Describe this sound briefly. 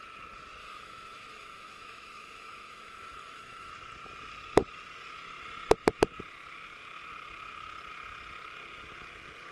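Motor of a 1/20 scale radio-controlled model Damen Stan tug running with a steady whine that grows louder as the boat draws near.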